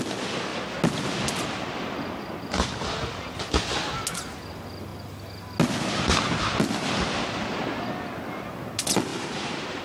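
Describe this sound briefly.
Aerial fireworks display.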